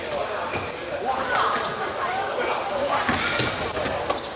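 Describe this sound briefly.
Basketball game sounds in a large sports hall: the ball bouncing on the court, sneakers squeaking and players calling out, all echoing around the hall.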